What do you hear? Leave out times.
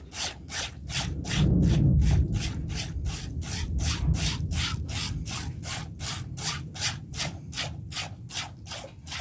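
Goat being milked by hand.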